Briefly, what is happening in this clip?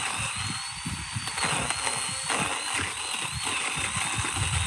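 Electric pole saw cutting branches: a steady high motor whine with the chain's sawing noise, the pitch sagging as it bites into the wood.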